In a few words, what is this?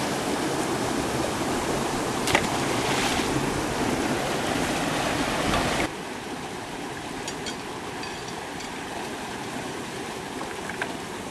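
stream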